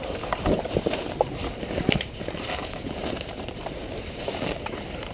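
Footsteps and rustling of leaves and undergrowth as a person pushes through brush, with a few sharp snaps or clicks in the first two seconds.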